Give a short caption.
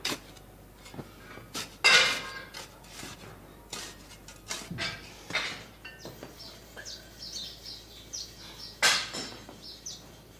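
A metal spade scooping and scraping moulding sand into a mould box, heard as a series of separate scrapes.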